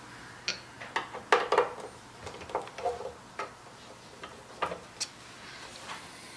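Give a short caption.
Flathead screwdriver loosening screws in a metal instrument faceplate: irregular clicks and short scrapes of the steel tip in the screw heads, with pauses as it moves from screw to screw.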